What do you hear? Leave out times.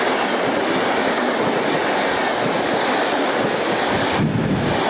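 Passenger train coaches rolling past at close range, the wheels clattering over rail joints.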